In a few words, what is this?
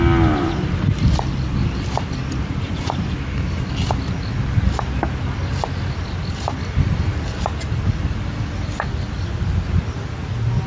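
knife chopping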